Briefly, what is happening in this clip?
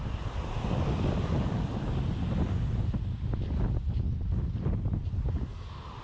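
Small sea waves breaking and washing up a sandy beach.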